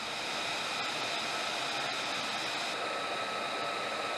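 Steady jet turbine noise from aircraft running on a flight line: an even rush of air with a few thin, steady high-pitched whines over it.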